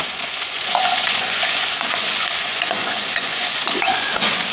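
Freshly added chopped onions, celery and carrots sizzling steadily in a metal pan, with a wooden spoon scraping and tapping against the pan in irregular clicks as they are stirred.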